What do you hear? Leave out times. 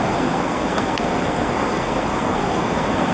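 Steady rushing of open river water flowing out below a dam, its surface crowded with drifting pancake ice.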